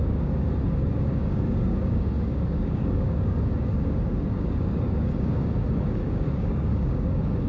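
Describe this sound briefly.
Airbus A319 cabin noise in the climb after takeoff, heard inside the cabin: an even, low roar of engines and rushing air with a faint steady tone running through it.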